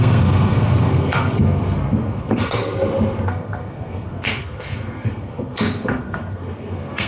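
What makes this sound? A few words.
rolling pin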